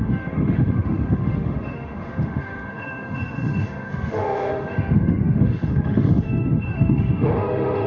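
GE P42DC diesel passenger locomotives approaching with a steady low engine rumble, sounding the air horn twice: a short blast about four and a half seconds in and a longer one about seven and a half seconds in, as a grade-crossing warning. Steady high ringing from the crossing signal bell runs underneath.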